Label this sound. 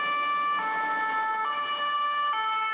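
siren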